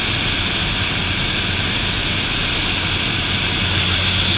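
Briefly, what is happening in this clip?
De Havilland DHC-3 Otter's turboprop engine and propeller droning steadily in cruise, heard inside the cabin, with a low hum under a higher hiss.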